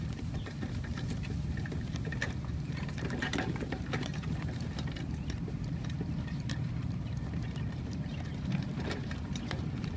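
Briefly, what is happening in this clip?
A dog-drawn sulky rolling over dry grass and dirt: a steady low rumble from the rig, with scattered light clicks and pattering.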